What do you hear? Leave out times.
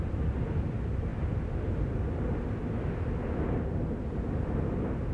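Steady low rumble from the erupting volcano, even in level with no separate bangs or bursts.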